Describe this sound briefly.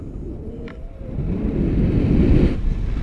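Airflow buffeting the microphone of a pole-held action camera on a tandem paraglider in flight.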